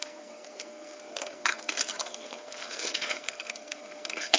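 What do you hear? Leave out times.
Hands handling plastic action figures and their clear plastic packaging: scattered clicks, taps and crinkles in several clusters.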